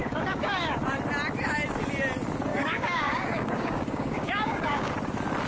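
Motorcycle engines running as the bikes ride along, a steady rapid low pulsing rumble, with riders' voices calling out over it.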